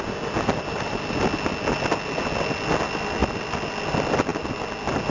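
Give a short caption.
Steady engine and road noise of a vehicle on the move, with a constant high whine.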